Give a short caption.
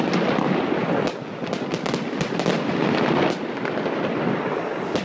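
Aerial fireworks display going off in rapid succession.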